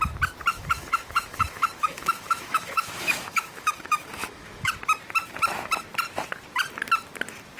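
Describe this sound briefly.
Rough collie puppies at play.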